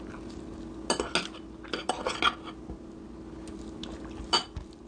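Metal cutlery clinking and scraping on a dinner plate while eating: a few clinks about a second in, a cluster around two seconds, and one sharper clink near four and a half seconds, over a steady low hum.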